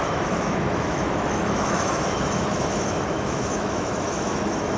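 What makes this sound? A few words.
jet engine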